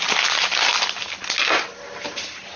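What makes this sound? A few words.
socket ratchet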